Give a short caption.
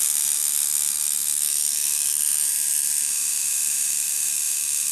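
Coil tattoo machine buzzing steadily as the needle works ink into skin.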